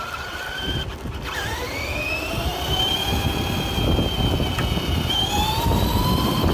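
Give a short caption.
An RC car's motor whining up in pitch each time it accelerates, about five runs one after another, over the rush of its tyres on coarse asphalt, heard from on board the car.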